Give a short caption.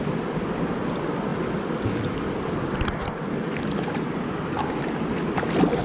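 Steady rushing of fast-flowing creek water.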